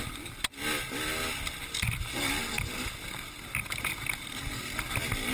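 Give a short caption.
KTM 300 two-stroke dirt bike engine revving up and down as it is ridden over a rough trail, with a few sharp knocks from the bike hitting bumps or brush.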